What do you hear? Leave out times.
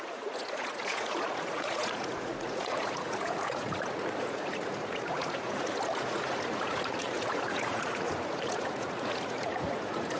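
Small waves lapping at a lakeshore: a steady wash of water with many small irregular splashes and clicks.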